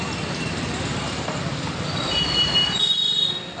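Steady rumble of a two-wheeler's engine and road noise while riding through street traffic, with a thin high squeal starting about two seconds in and lasting over a second.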